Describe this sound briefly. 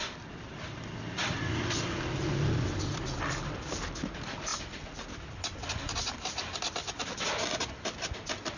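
Knife cutting through a foam box lid.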